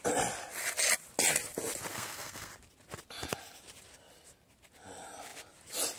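A man breathing hard and grunting in several short noisy bursts as he strains to shift a heavy standby generator by hand.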